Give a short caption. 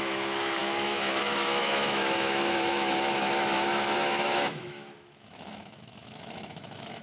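A super-modified four-wheel-drive pulling truck's engine running hard under load, its pitch climbing slowly.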